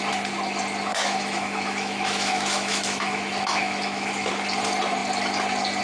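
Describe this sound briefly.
Samsung WF8804RPA front-loading washing machine's drain pump running at a steady pitch with water rushing through it, emptying the drum ahead of the inter spin, with a few light clicks.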